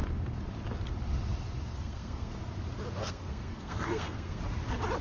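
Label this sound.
zipper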